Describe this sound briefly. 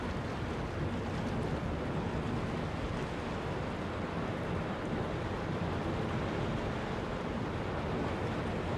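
Sea waves washing against a rocky shore: a steady rushing surf that swells slightly a few times.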